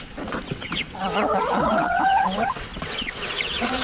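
A flock of hens clucking and calling as they crowd around scattered feed, with many short clucks overlapping and a louder run of wavering calls about a second in.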